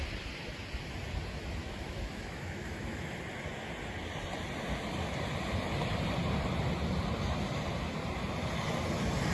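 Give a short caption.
Ocean surf washing onto a beach, with wind rumbling on the microphone.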